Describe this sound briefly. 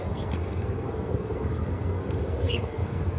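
A steady low rumble with scattered short, high bird chirps over it.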